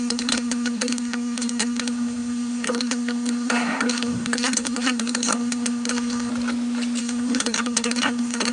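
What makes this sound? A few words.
wrench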